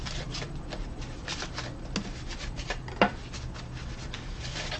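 Small paper message cards being handled and laid down on a table: faint rustling and light taps, with one sharper tap a little past three seconds in.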